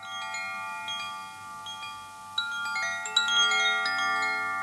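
Chimes ringing: many clear metal tones struck at irregular moments, each sustaining and overlapping the others, with a couple of brighter strikes a little past halfway.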